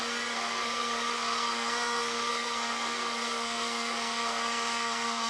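Personal smoothie blender motor running steadily with a constant whine, blending mango, yogurt, ice cubes and milk into a lassi.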